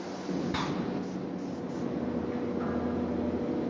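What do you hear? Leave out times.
Paint spray gun hissing steadily as it lays white paint onto a large steel tank, over the steady hum of the paint pump.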